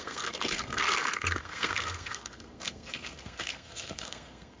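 Thin paper and plastic packaging crinkling as it is handled, in irregular crackly bursts that are loudest a second or two in and die away near the end.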